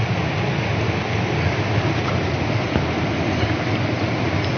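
Steady rushing hiss, with a few faint light taps from hands working the bamboo strips of a basket trap.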